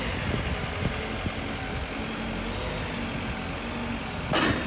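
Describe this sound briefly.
Caterpillar TH357D telehandler's diesel engine running.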